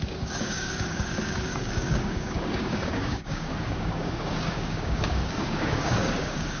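Wind buffeting the microphone over the steady wash of choppy sea, heard from a boat.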